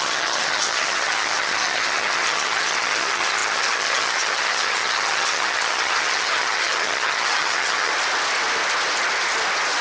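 Sustained applause from a large audience, steady and unbroken.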